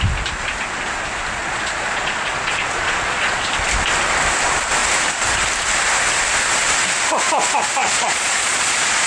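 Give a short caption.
Hail and heavy rain pelting a porch roof, a dense steady patter of many small hits.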